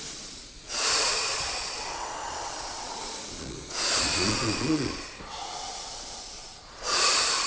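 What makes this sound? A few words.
breathing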